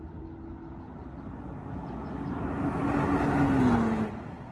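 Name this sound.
car engine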